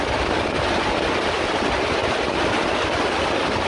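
Heavy rain falling steadily in a constant downpour.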